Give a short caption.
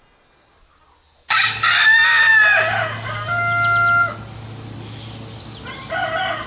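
Roosters crowing, about eight crows in all, each ending in a long held note.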